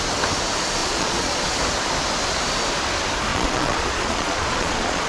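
Small stream flowing over rocks and a low cascade: a steady rush of water.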